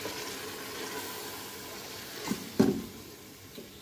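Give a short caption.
Soaked split urad dal (daal mash) frying in oil in a metal pressure cooker pot, a steady sizzle, while it is stirred and scraped with a wooden spoon.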